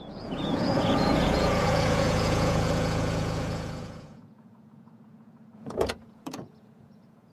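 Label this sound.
car door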